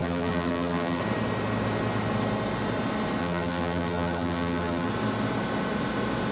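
Steady hum and hiss of running factory machinery, with several constant high-pitched tones.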